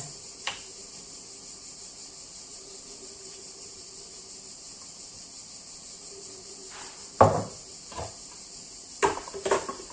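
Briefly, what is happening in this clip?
A few scattered clicks and knocks.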